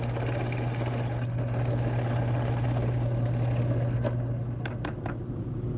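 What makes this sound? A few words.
drill press, hammer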